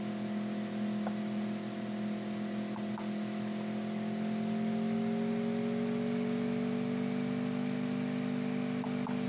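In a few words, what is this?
computer mouse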